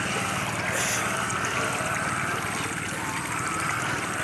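Muddy pond water sloshing and trickling as hands grope under the surface for mud crabs, with a brief splash about a second in, over a steady background hum.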